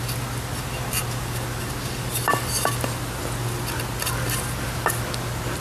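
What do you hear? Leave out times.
A few light, sharp clinks from a steel knife blade (Bark River Bravo 1.5) being handled and set against a board of basswood.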